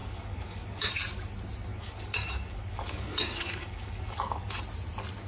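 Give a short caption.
Cubed raw chicken being mixed by hand with dry spices in a glass bowl: wet squishing with irregular clinks and knocks against the glass, over a steady low hum.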